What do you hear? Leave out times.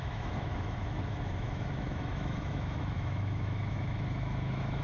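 Small motorcycle riding at a steady cruising speed: a constant low engine drone under a steady rush of wind and road noise.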